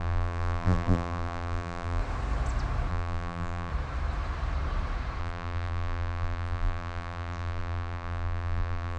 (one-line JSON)
{"title": "all the mornings of the ... - jan 23 2013 wed", "date": "2013-01-23 08:57:00", "latitude": "46.56", "longitude": "15.65", "altitude": "285", "timezone": "Europe/Ljubljana"}